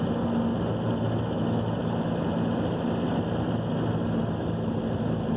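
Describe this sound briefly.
Car interior noise while driving: the engine's steady low hum and road noise, heard from inside the cabin.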